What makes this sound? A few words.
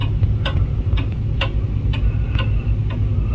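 clock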